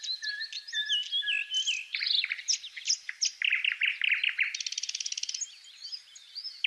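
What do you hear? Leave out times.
A bird singing: bursts of rapid, buzzy trills alternate with quick chirps and a few held, steady whistled notes.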